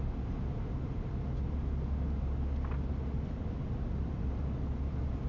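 Steady low cabin drone of a four-engine Airbus A340-300 in flight, engine and airflow noise. A magazine page turns with a faint rustle about three seconds in.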